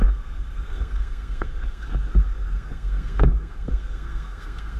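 Wind buffeting a camera microphone: a steady low rumble with a faint hum. Several short thumps come through, the loudest about three and a half seconds in.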